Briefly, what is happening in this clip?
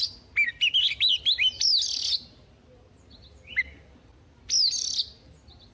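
White-rumped shama singing.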